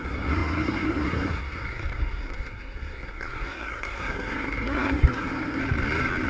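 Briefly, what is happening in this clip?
ČZ two-stroke motocross motorcycle engine heard from on board under racing load, its pitch repeatedly rising and falling as the rider revs and shifts.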